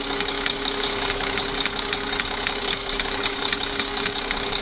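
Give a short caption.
Mack truck's diesel engine idling with a steady clatter.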